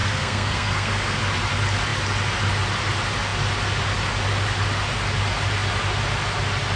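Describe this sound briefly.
Steady rushing water noise, unchanging throughout, with a low hum underneath.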